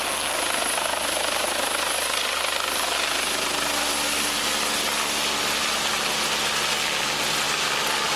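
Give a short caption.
Medical helicopter lifting off and climbing away: steady, loud rotor and turbine noise with a thin high turbine whine.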